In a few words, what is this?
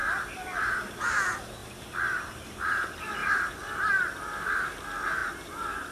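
crow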